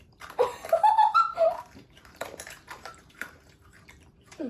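Wet mouth clicks and smacking of a child sucking on a Toxic Waste sour hard candy, with a short wordless voice sound about half a second in.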